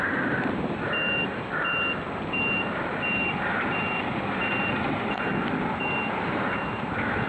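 Truck's reversing alarm beeping: a short, high, single-tone beep repeating evenly, about one and a half times a second, starting about half a second in and growing fainter near the end.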